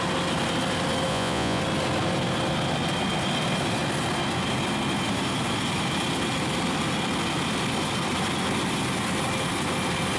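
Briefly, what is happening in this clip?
Kubota combine harvester running steadily while cutting rice, a dense continuous engine and machinery noise.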